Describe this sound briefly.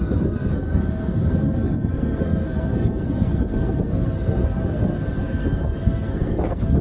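A passenger riverboat's engine running steadily under way, with heavy wind buffeting the microphone and a few faint steady tones from the engine.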